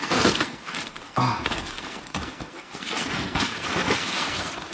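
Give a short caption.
Footsteps and the rustle of leaves and stems as people push through dense nalca undergrowth.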